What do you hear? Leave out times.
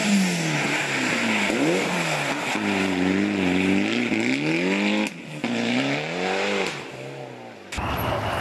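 Rally car engines revving hard, their pitch climbing and dropping again and again through gear changes. There are three separate passes one after another.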